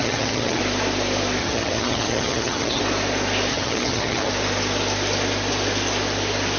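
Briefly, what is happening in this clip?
Aquarium filtration and aeration running: a steady rush of moving and bubbling water with a constant low hum.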